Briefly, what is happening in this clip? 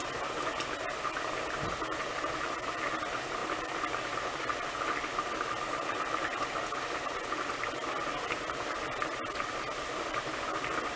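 A pot of ham hocks in broth at a steady rolling boil, bubbling continuously under a lid propped ajar.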